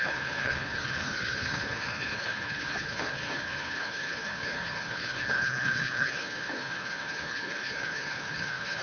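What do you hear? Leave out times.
Andis Endurance detachable-blade dog clipper running with a steady high hum as it clips a dog's coat.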